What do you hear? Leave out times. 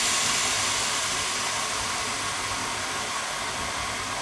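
Steam hissing steadily from the standing Ol49-69 steam locomotive, slowly fading.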